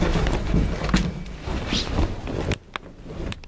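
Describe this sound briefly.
Footsteps crunching over rubble and grit on a concrete floor, with scattered sharp clicks.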